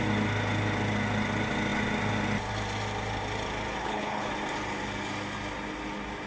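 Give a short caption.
Cub Cadet XT1 Enduro riding mower's Briggs & Stratton engine running.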